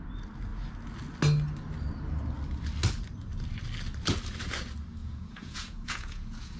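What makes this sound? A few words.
hammer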